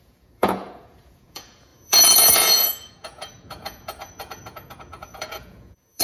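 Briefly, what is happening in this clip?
Metal tool-belt hardware, a steel hammer loop with its mounting tabs, clinking against a hard countertop several times. Each knock rings briefly with a bright metallic tone.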